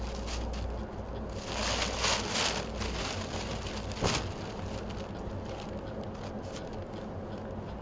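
Rustling and crinkling as a folded suit is handled and opened out. It is loudest about one and a half to two and a half seconds in, with a sharp click a little later.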